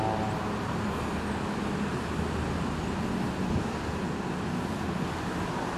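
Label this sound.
road traffic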